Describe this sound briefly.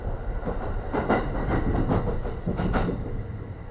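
Running sound of a JR East E235-1000 series electric train heard from inside a Green (first-class) car: a steady low rumble with wheels clicking over rail joints.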